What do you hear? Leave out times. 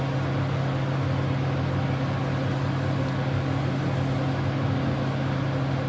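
Steady low mechanical hum, unchanging in level, over water boiling in a wok.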